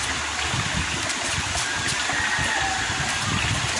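Steady rush of a small stream running over rocks, with a few faint small clicks.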